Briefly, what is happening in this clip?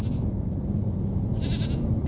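Goats bleating.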